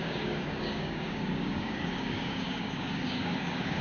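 Steady low rumble with a hiss above it, even throughout, like background engine or traffic noise, with no distinct sounds standing out.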